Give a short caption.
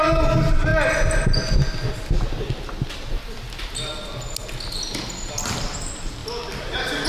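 Futsal ball being kicked and bouncing on a wooden indoor court.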